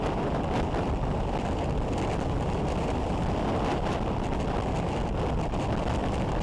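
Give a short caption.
Loud, steady wind rush on a motorcycle-mounted camera's microphone at riding speed, mixed with the motorcycle's engine and road noise.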